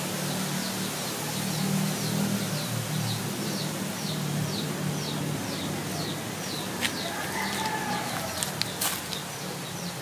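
Water churning in a koi tank under a steady low hum, with a short high chirp from a small animal repeated about two to three times a second; the chirping stops about three-quarters of the way through, and a few sharp clicks follow near the end.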